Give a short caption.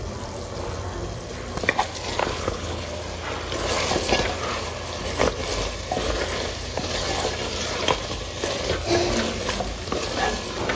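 Wooden spatula stirring a pot of pig's trotters stewing in an aluminium pressure-cooker pot, with clicks and scrapes against the metal over the sizzle of the cooking liquid.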